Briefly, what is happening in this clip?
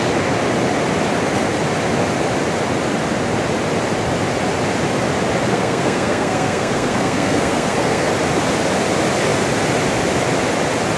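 Rough winter sea breaking on the shore: a steady, even rush of heavy surf.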